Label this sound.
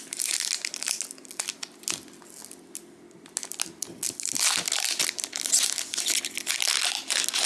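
card pack wrapper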